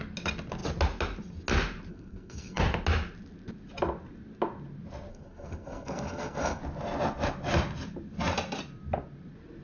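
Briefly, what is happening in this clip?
Kitchenware being handled: a series of sharp knocks and taps as hard items are set down, with scraping and rubbing between them.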